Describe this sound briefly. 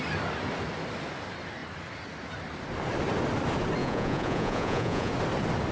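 Ocean surf.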